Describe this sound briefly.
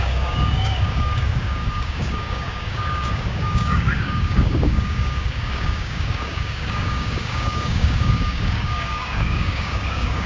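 A vehicle's reversing alarm beeping on and off at one steady pitch throughout, over a constant low rumble.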